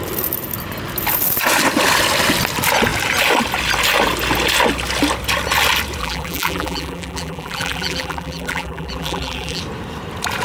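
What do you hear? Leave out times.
Shallow river water splashing and sloshing as a person wades and works in it at the edge.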